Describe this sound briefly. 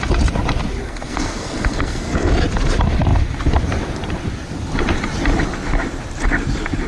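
Wind buffeting the microphone of a body-worn camera over waves washing against sea rocks.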